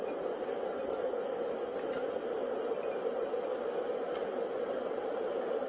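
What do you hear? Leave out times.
Compressed air hissing steadily from a blow gun onto aluminium quench plates.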